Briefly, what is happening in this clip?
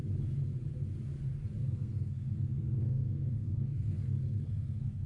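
Steady low rumble with a hum in it, loud and unbroken, like a motor or distant traffic.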